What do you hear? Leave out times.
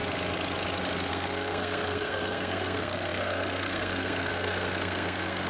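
Stump grinder running under load, its spinning cutter wheel grinding into an oak stump.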